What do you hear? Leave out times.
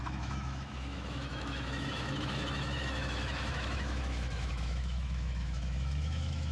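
Supercharged V8 of a 1969 Dodge Coronet running at low speed as the car pulls away, the exhaust note stepping up and down with light throttle.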